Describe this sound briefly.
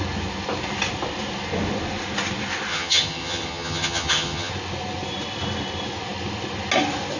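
Mustard oil heating in a non-stick wok with a faint, steady hiss as it comes up to temperature, and a few sharp clicks of a utensil against the pan.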